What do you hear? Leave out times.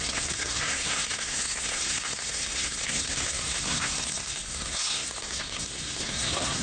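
A tempering of cumin, chana dal, urad dal and garlic sizzling in hot oil and ghee in a metal pan, steady frying hiss. A spoon stirs through it, with scattered clicks and scrapes against the pan.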